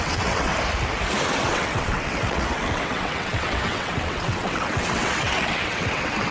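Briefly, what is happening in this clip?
Wind buffeting the phone's microphone over the steady wash of small waves lapping on a sandy beach.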